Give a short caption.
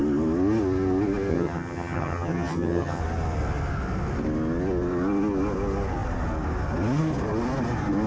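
Motocross bike engine heard on board, its revs climbing and dropping over and over as the rider works the throttle around the dirt track, over a constant rush of wind and ground noise.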